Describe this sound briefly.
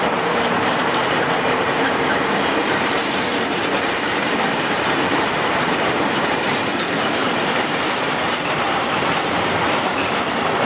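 Freight train of container and tank-container wagons passing close by, a steady loud rumble and clatter of wheels on the rails.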